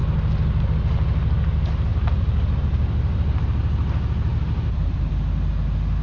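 Chevrolet Suburban's 8.1-litre Vortec big-block V8 running in a deep, steady rumble through a rusted-out exhaust, which the owner calls an exhaust leak.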